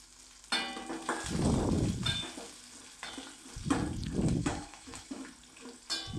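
A steel spatula stirring chana dal, urad dal and green chillies as they fry in hot oil in a stainless steel kadai. The spatula scrapes the pan in a string of strokes about a second apart.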